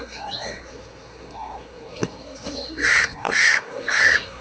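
Bird calls: faint scattered chirping, then four loud calls about half a second apart near the end. A single sharp click comes about two seconds in.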